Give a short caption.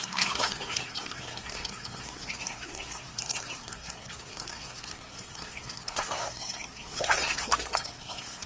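Mallard ducklings and their mother splashing and dabbling in shallow pond water.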